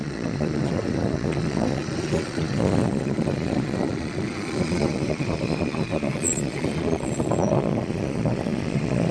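Heavy diesel machinery running steadily, its level swelling and easing slightly.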